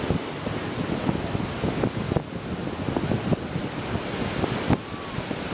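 Ocean surf breaking and washing up the shore in a continuous rush, with gusty wind buffeting the microphone.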